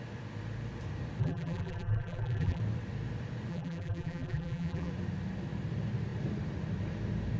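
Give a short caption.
Inside an articulated city bus: three short high beeps of the door-closing warning.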